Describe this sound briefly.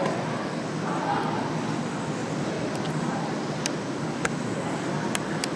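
Steady low rumble of a large indoor arena.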